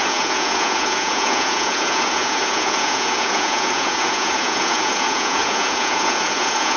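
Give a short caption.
Lathe running steadily while its cutting tool turns down an acetal plastic rod, a steady machine whine over an even hiss.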